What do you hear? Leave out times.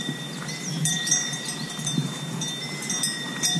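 Cowbells on grazing cattle clanking and ringing, with steady ringing tones and repeated metallic clinks, over a low rumble of a mountain bike rolling across grass.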